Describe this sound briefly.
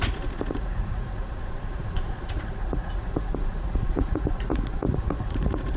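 Low rumble inside a train driver's cab.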